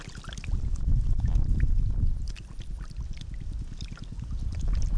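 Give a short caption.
Water splashing and pouring over a steady low rumble with a fast, even pulse.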